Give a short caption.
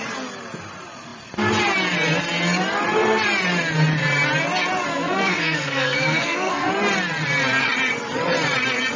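Electric hand planer running and cutting along a wooden plank, its motor pitch sagging and recovering as the blades bite over repeated passes.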